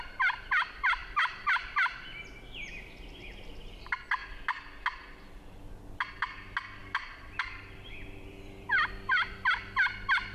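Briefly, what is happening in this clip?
Hand-worked turkey call imitating a hen, used to strike a gobbler.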